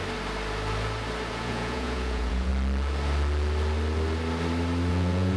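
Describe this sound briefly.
Volkswagen Golf Mk1 1.3-litre 8-valve carburettor engine, fitted with a 268 camshaft, a Powerflow branch manifold and a 50 mm stainless two-box exhaust, running at the tailpipe. It idles.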